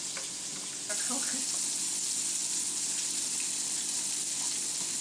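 Beef and vegetables sizzling on a hot electric tabletop griddle: a steady high hiss that gets louder about a second in.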